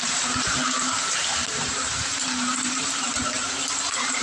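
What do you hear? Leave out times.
Light drizzle pattering steadily on a wet paved lane, with many sharp close drops and drips.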